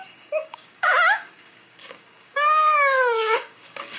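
Lutino Indian ringneck parakeet calling: a few short chirps, then a loud wavering squawk about a second in, then a long high-pitched drawn-out call that rises and falls near the end.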